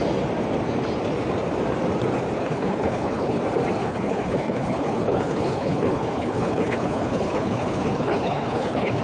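Steady mechanical rumble of an escalator running while riding it down, with a couple of light clicks from the moving steps, over the general hum of a large terminal hall.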